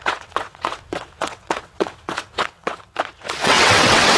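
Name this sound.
footsteps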